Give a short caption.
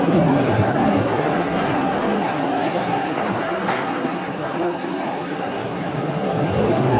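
Airbus A321's twin CFM56 turbofan engines running at taxi power as the airliner rolls along: a steady rushing hum with a faint steady whine.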